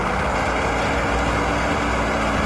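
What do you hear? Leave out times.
GAZ Egerь off-road truck's diesel engine running, its revs rising and falling, over a dense noisy rumble.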